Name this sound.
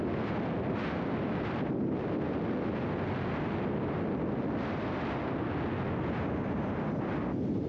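wind noise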